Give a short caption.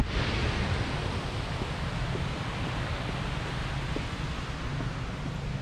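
Steady wind noise buffeting the microphone.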